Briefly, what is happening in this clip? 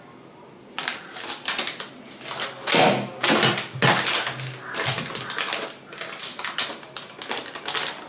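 Plastic packets crinkling and rustling as they are handled, in irregular bursts with short pauses.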